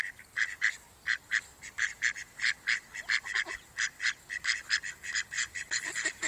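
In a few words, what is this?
duck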